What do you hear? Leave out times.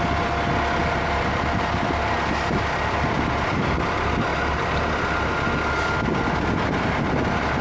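Heavy industrial work noise.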